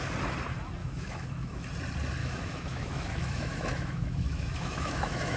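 Small waves lapping and washing onto a sandy shore, swelling and fading every second or two, with wind rumbling on the microphone.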